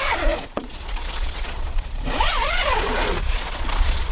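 An engine revving up and falling back twice, the longer rev about two seconds in, over a steady low rumble.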